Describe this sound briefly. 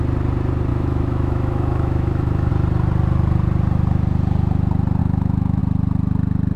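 Toyota GR Yaris's 1.6-litre turbocharged three-cylinder engine idling steadily, an even low hum.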